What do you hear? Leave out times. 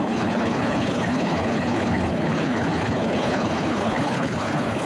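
Long freight train of double-stack intermodal container cars rolling past: a steady loud rumble and clatter of steel wheels on rail, with a few brief high-pitched wheel squeals.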